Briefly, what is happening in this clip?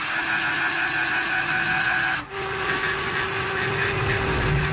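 Handheld electric angle grinder running with an abrasive disc, grinding and smoothing the point of a forged steel spike, throwing sparks.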